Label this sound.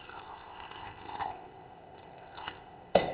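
pouring water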